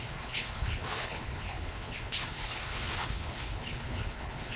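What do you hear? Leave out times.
Soft rustling of dry breadcrumbs as hands press and roll a breaded chicken cordon bleu roll in them, with small birds chirping repeatedly in the background.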